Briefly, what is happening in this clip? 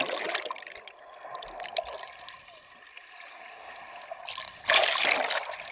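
Pool water rushing and bubbling around an action camera as it is dunked under and pulled out again, in several surges.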